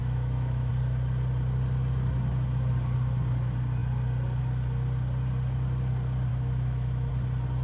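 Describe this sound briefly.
Arctic Cat's engine running steadily as the machine drives along, a constant low drone heard from the driver's seat.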